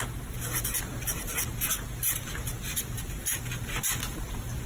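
Sharpie felt-tip marker writing on paper: faint, short strokes scattered throughout as a word is written out.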